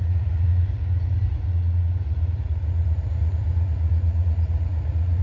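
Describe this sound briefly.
HŽ series 2044 diesel locomotive running light past.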